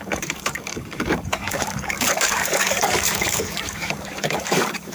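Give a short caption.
Water sloshing and slapping against the hull of a small fishing boat at sea, with scattered knocks and drips as a handline is pulled in by hand, over a steady low hum.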